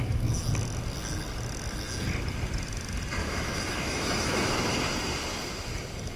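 Surf washing on the beach, with wind buffeting the microphone; a wave rushes in and swells from about three to five seconds in.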